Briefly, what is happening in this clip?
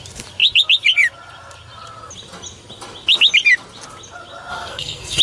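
Red-whiskered bulbul calling.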